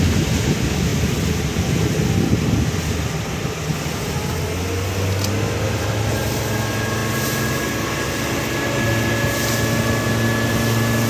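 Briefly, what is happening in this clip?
Fishing boat under way: its engine running steadily, rising in pitch as the boat speeds up, over the rush of water and wind.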